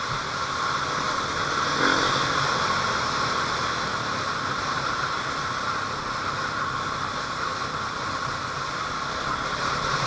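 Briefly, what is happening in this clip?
Motorcycle engine running steadily while riding along a concrete road, mixed with wind and tyre noise.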